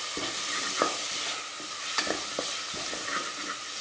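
Chopped vegetables and whole spices sizzling in hot oil in an open aluminium pressure cooker, stirred with a wooden spatula that scrapes and taps against the pot a few times over the steady frying hiss.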